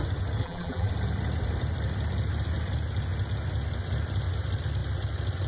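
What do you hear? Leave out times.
Suzuki GSX750E's air-cooled inline-four engine idling steadily, its exhaust heard through the twin chrome mufflers.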